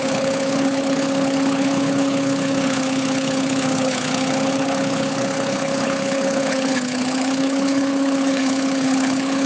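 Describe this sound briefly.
Trailer-mounted Votex leaf vacuum running: its petrol engine holds a steady, high speed over the rush of air through the fan and hose, the engine pitch dipping briefly several times.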